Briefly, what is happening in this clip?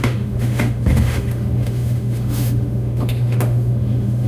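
Kitchen cooking sounds.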